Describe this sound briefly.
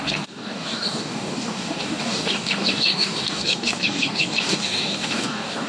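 Small birds chirping in quick series of short, high notes over a steady outdoor background hiss.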